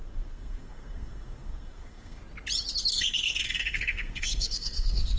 Chestnut Cottage - God bless our front line workers
Even out in the styx the birds, the tractors, the distant villagers and our neighbours say thank you to our front line workers
England, United Kingdom, April 2020